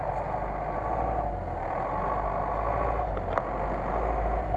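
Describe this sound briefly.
GAZ-66 four-wheel-drive truck's engine running steadily under load as the truck crawls through deep mud.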